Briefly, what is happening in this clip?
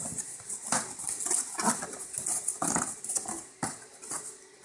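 Handling and opening a cardboard box and plastic packaging.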